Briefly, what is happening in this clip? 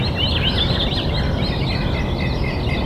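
A chorus of birds chirping and calling, with many short calls overlapping throughout, over steady low background noise.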